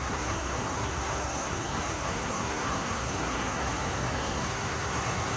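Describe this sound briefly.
Electric radio-controlled model helicopter in flight.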